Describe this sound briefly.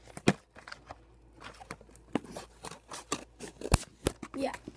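Scissors snipping through the flap of a cardboard toy box, with crinkling of plastic packaging: an irregular run of sharp snips and crackles.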